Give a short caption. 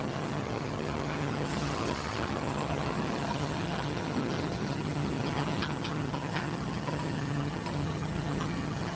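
Matador ME210LC-1 hydraulic excavator's diesel engine running steadily as it swings and digs.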